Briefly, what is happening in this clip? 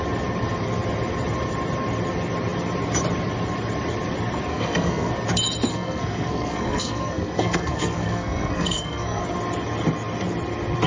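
Hydraulic power unit of a metal-swarf briquetting press running with a steady hum and whine.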